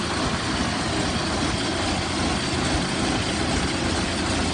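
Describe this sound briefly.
An IVECO Magirus Turbo Star 190-48's Fiat AIFO 17.2-litre twin-turbo V8 diesel idling steadily, a deep, even engine sound heard close to the exhaust.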